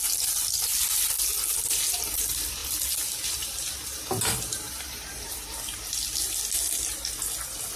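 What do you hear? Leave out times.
Grated courgette omelette frying in oil in a nonstick pan: a steady sizzle with fine crackles.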